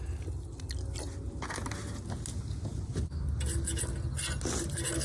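Orange juice poured from a plastic jug into a plastic cup, then a few sharp clicks and crinkling plastic wrap with eating sounds, over a steady low rumble.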